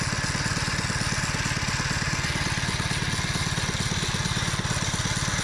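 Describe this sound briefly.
212cc single-cylinder four-stroke small engine on a long-tail kayak motor, running steadily and loudly.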